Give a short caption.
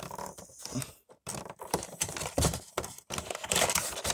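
Hands opening a cardboard diecast box with a clear plastic window and sliding the packaging apart: irregular scraping, crinkling and clicking of card and plastic.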